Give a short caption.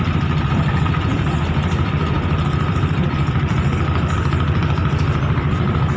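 A passenger ship's diesel engines running steadily while it docks, heard on deck: a low rumble with a rapid pulse and a steady whine above it.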